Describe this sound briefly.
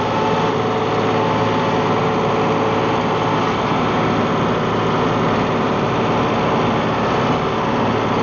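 John Deere 5045E's 2.9-litre three-cylinder diesel running steadily at high revs under opened throttle.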